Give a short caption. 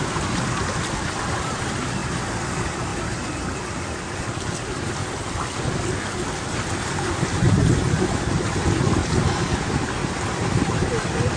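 Outdoor harbour ambience.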